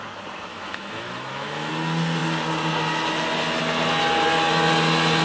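Mercury 25XD two-stroke outboard motor running at speed on a passing boat, its pitch climbing about a second in, then holding steady while growing louder as the boat comes closer, loudest near the end.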